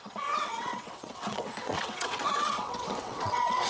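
Chickens clucking and calling, with short wavering calls that grow louder toward the end.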